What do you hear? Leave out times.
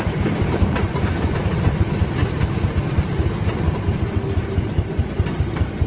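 Engine of a restored St. Louis Southwestern M19 railroad speeder running as the car rolls along the rails and slows, heard from inside its cab.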